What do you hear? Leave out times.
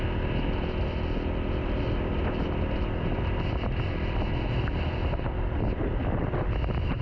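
Motorbike on the move: wind rumbling on the microphone over the steady hum of the engine.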